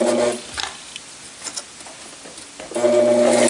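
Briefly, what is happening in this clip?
Electric domestic sewing machine sewing a straight stitch along a zipper through denim.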